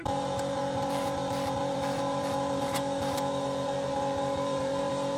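Steady machine hum with several fixed pitches and a noisy hiss, starting about half a second in and cutting off suddenly at the end.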